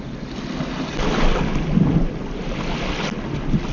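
Wind gusting against the microphone over small waves lapping at the water's edge, swelling loudest about one and a half seconds in.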